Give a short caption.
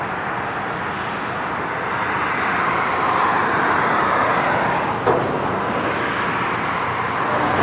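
Road traffic: a steady rush of passing cars and tyres.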